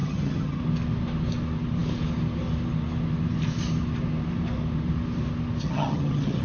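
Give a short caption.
Eating sounds: a spoon and chopsticks clicking against brass bowls every now and then, over a steady low hum.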